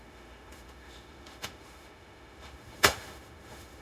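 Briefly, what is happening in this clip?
A folded rubber roofing sheet handled on a plastic ground tarp.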